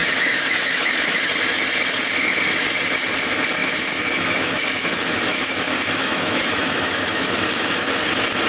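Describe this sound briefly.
Metal lathe turning with a twist drill in the tailstock, cutting through the bore of a steel change gear: a steady machining noise.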